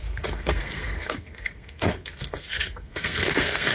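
Paper and plastic rustling and crinkling as cash envelopes and banknotes are handled, with one sharp tap about two seconds in and busier rustling over the last second.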